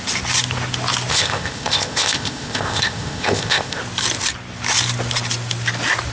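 Footsteps crunching on sandy dirt and loose gravel, irregular steps, over a faint steady low hum.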